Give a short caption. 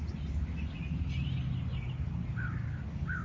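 Birds chirping in short scattered bursts over a steady low rumble of wind on the microphone.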